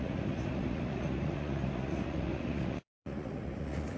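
Steady, deep airliner cabin noise in flight, the drone of engines and rushing air, broken by a short dead-silent gap about three seconds in.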